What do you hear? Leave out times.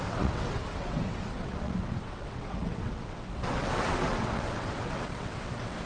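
Steady hissing ambience of a busy street-food stall, with indistinct background voices and occasional small clinks.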